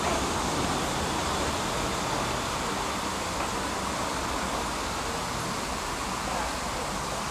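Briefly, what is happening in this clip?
Tram running on its rails, a steady rumble of wheels and running gear.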